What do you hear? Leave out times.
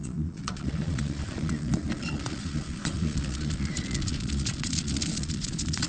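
Wood fire crackling and ticking in a small metal tent stove over a steady low rush, with light clinks of a metal spoon against a metal pot of steaming snow-water on the stove top.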